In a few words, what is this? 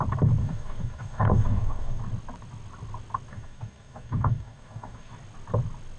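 kayak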